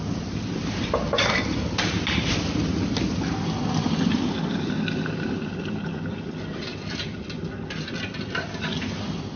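Glass electric kettle boiling with a low rumble of bubbles, with a few clicks and knocks about a half to two seconds in. Near the end, hot water is poured from the kettle into an empty metal can.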